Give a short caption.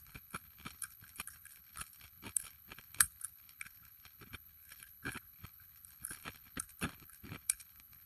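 Small, sharp metallic clicks at irregular intervals from a lock pick working the pins and sidebar of an ASSA 6000 lock cylinder clamped in a vise, a few louder snaps among fainter ticks.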